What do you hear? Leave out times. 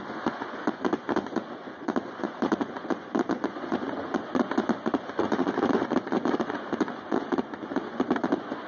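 Aerial fireworks display in a dense barrage.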